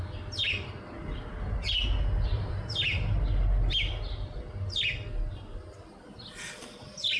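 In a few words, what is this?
bird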